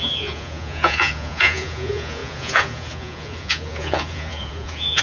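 A wooden sidewalk sign board being handled and folded: a series of sharp knocks and clicks, the loudest two about one and a half seconds in. A few short high chirps and a steady low hum lie underneath.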